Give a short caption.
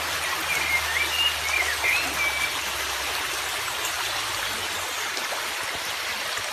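Shallow woodland river running over stones, a steady rush of water, with birds chirping now and then.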